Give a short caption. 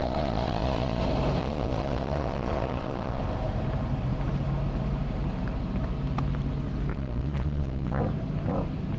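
A road vehicle approaches and passes.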